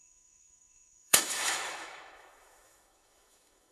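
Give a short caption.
Night insects trilling and chirping steadily, faintly.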